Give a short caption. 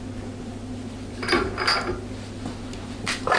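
Metal parts and tools being handled on a workbench: a few light clinks and knocks.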